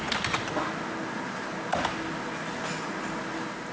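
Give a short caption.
Computer keyboard keys tapped in short, scattered clusters.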